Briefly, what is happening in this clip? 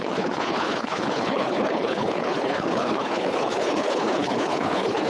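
Wind buffeting the microphone: a steady, rough rushing noise.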